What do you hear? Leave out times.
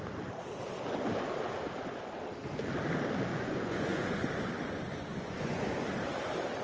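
Small sea waves breaking and washing up the shore.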